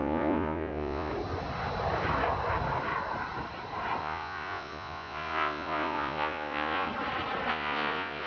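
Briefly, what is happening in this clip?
Fighter jet engine noise from a jet flying overhead, a continuous rushing roar whose tone sweeps slowly up and down as the aircraft passes.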